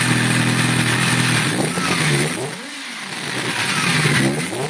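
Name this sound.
motorcycle engine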